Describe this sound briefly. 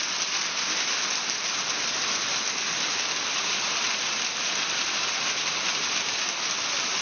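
Heavy rain mixed with small hail, falling steadily on a muddy yard and its puddles: an even, unbroken hiss of many drops.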